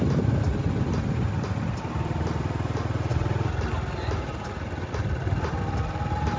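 Motorbike engine running steadily at low speed as it is ridden, with a light ticking about twice a second.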